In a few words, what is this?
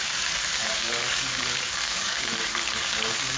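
frying chicken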